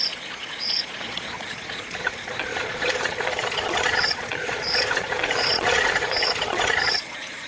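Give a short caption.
Rural ambience.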